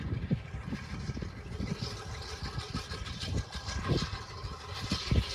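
Wind buffeting the microphone: uneven, gusty low rumbling with a fainter hiss above it.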